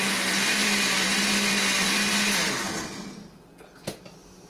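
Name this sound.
blender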